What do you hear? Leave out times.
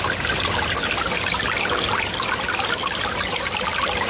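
Shallow creek trickling and babbling over flat rock ledges and stones, a steady even water sound, with a few brief clicks.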